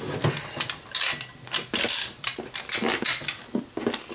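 Steel hand tools, a socket wrench and torque wrench, clicking and clanking irregularly against the head bolts of a Harley shovelhead engine; one click about a quarter of the way in rings briefly.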